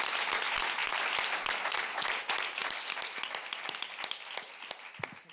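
Audience applauding, dense clapping at first that thins to scattered claps and fades, then cuts off suddenly.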